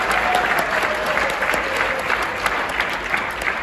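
Congregation applauding, the clapping slowly tapering off. One long held cheer, sinking slowly in pitch, rises above the clapping for the first couple of seconds.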